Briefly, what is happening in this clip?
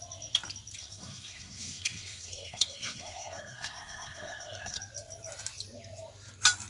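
Chickens clucking and calling in the background, several short wavering calls, with scattered light clicks.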